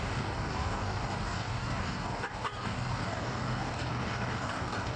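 Ford Super Duty pickup's engine idling with a steady low hum, under a constant rush of noise.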